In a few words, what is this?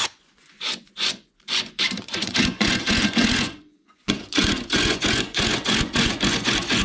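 drill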